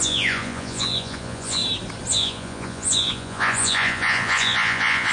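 Mountain hawk-eagle calling: a string of shrill, high notes, each falling in pitch, a little more than one a second. From a little past halfway, a louder, faster run of pulsed notes at about four a second joins in.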